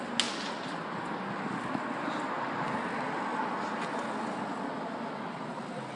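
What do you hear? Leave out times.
Steady road-traffic background noise, with no single engine standing out, and a few sharp clicks.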